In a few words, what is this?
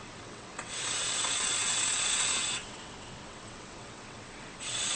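e-cigarette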